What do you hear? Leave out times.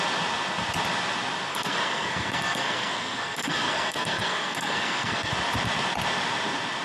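Scattered clicks of a computer mouse and keyboard keys over a steady hiss.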